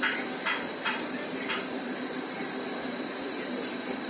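Steady rushing background noise with a low hum, and four short knocks about half a second apart in the first two seconds.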